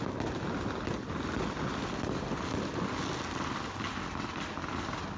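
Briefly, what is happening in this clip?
Many fireworks going off at once: frequent sharp bangs over a steady crackle.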